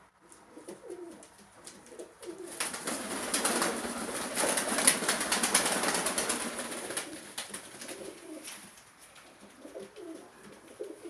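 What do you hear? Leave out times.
Domestic pigeons cooing over and over in a loft.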